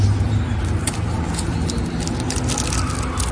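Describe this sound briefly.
A motor vehicle passing by.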